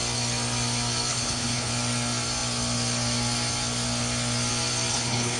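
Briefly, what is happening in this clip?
2010 ICP Tempstar heat pump running in its defrost cycle: a steady low hum with a broad hiss over it, unchanging throughout.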